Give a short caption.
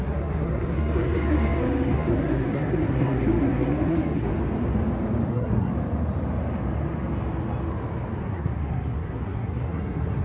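Steady street traffic noise from passing and idling vehicles.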